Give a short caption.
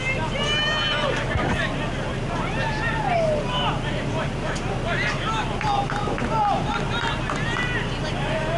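Soccer players shouting and calling to each other across the field over a steady low hum.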